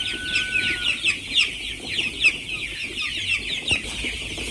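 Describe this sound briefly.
A large flock of young chicks peeping all together in a dense, high-pitched chorus of overlapping short calls.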